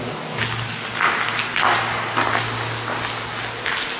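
Slow footsteps on the tunnel floor, a step about every half second, over a faint low steady hum.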